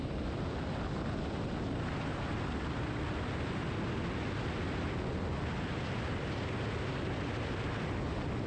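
Loud, steady rush of wind and road noise on a camera mounted on the outside of a moving car, with the car's running noise underneath.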